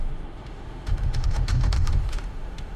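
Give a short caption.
Typing on a computer keyboard: irregular key presses in short runs with brief pauses between them.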